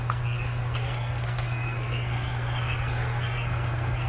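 Songbirds calling in a spring dawn chorus: many short, high notes in quick succession over a steady low hum, with a few faint ticks.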